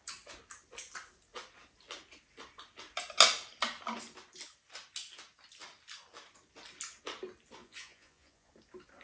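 Eating at a table: chewing and mouth noises mixed with light, irregular clicks of chopsticks and a spoon against bowls, the sharpest click about three and a half seconds in.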